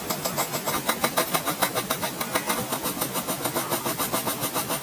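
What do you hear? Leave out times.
Graphite pencil scratching on drawing paper in quick, repeated short strokes as facial features are sketched in.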